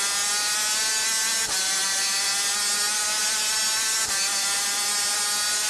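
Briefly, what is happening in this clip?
Onboard sound of a superkart's Yamaha TZ250 two-stroke racing engine at full race pace.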